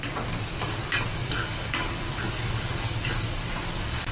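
A spoon stirring onion-tomato masala with ground spices in a pan, sautéing it. It knocks against the pan in a few sharp clicks over the first two seconds, then more faintly, over a steady frying hiss.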